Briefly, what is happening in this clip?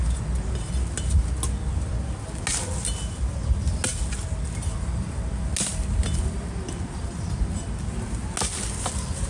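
Firewood being chopped with a blade.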